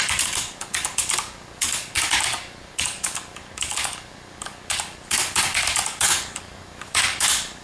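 Mechanical computer keyboard being typed on in short, quick bursts of clicking keystrokes with brief pauses between them.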